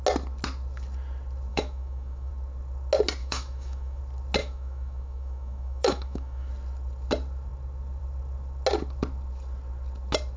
Sound effects > Objects / House appliances
A plastic cookie jar opening and closing.